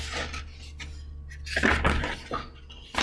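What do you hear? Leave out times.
Pages and cover of a picture book being turned and handled: a few short rustles and flaps of paper.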